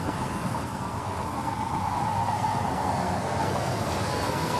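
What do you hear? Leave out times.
Miniature steam locomotive hauling a train of riders, approaching and growing steadily louder.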